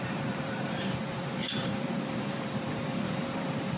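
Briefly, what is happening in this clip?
Outdoor background of road traffic and distant voices over a constant steady hum.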